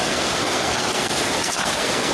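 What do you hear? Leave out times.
Shallow rocky creek running, a steady rushing hiss.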